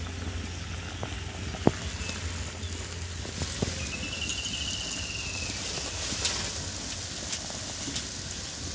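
Sugar syrup at a hard boil in a pan, bubbling with a steady patter over a low hum. A few sharp clicks come through it, the loudest about one and a half seconds in, and a short high trill-like chirp sounds around the middle.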